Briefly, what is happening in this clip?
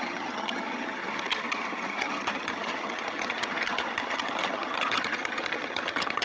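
HO scale model train rolling along its track, picked up by a small camera riding on a flatcar.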